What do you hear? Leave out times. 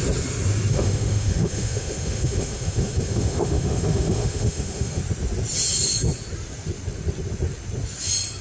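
DB class 648 (Alstom Coradia LINT 41) diesel multiple unit pulling away.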